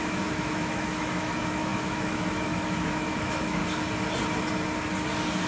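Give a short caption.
DMG Gildemeister Twin 65 CNC lathe running: a steady mechanical hum with a few held tones, broken now and then by short clunks and clicks.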